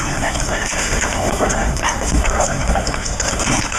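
Street hockey play: sticks tapping and clacking against a hard ball and the sport-court surface in a quick irregular run of sharp clicks, with one louder crack near the end.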